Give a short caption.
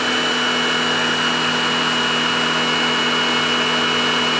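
Electric motor of a hydraulic torque-wrench pump running with a steady whine, its pitch dipping and stepping as it builds pressure to drive a low-profile hydraulic torque wrench.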